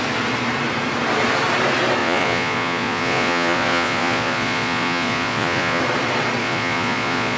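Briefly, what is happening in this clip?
A few short, loud noises.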